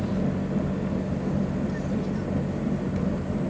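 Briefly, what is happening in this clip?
Steady low drone of a car's engine and tyre noise on the road, heard from inside the moving car.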